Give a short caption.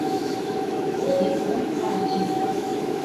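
Steady mechanical rumbling hum with a constant tone running through it.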